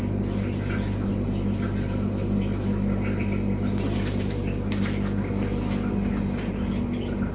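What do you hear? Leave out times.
A steady low electrical hum.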